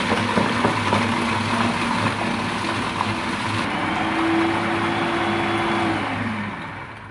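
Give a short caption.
Food processor running at full speed, chopping stale bread into breadcrumbs with a loud rattling grind.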